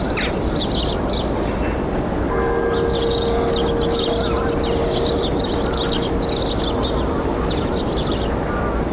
Soundscapes > Nature
a year river and village - river Meuse and village Bokhoven in 12 months VER 2
My audio presentation is about the village Bokhoven and the Meuse river presented in 12 months from January to December in 12 nature tracks. This is about a beautiful area, a part of the fragile wetland delta from the Netherlands, and is only 100 km from the North-Sea coast. Here is where I have made hundreds of recordings the past 15 years. What I hope and wish is that our grandchildren's grandchildren will still be able to enjoy this, in the flesh, but that is up to us. explanatory list Here is my audio document of all the seasons over many years of Bokhoven and its surroundings.